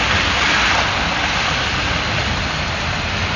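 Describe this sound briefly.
Scania R560 tractor unit's V8 diesel engine running as the truck drives around on wet tarmac, under a steady hiss of tyres on the wet surface and rain.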